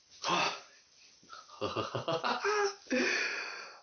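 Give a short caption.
A man laughing and making excited wordless vocal sounds.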